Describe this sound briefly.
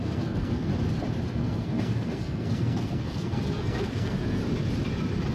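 Express passenger coach running on the track as the train gathers speed out of a station, a steady rumble with the clickety-clack of its wheels over rail joints and points.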